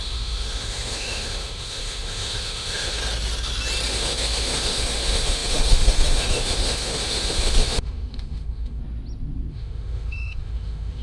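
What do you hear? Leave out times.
Radio-controlled rock crawler being driven.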